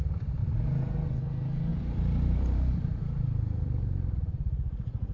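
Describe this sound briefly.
Royal Enfield Meteor 350's 349 cc single-cylinder engine running through its stock exhaust while riding, its note rising and falling with the throttle.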